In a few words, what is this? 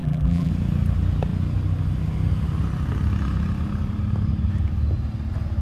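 engine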